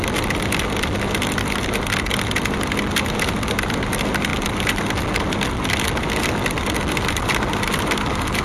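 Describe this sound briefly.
Bajaj Pulsar NS200's single-cylinder engine running steadily at cruising speed under loud, steady wind rush on the microphone, on a rain-wet road.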